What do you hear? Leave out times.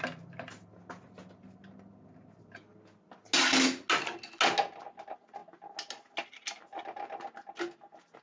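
Steel clinks and clanks of tools and gearbox parts as a ZF 16S 151 truck gearbox is taken apart.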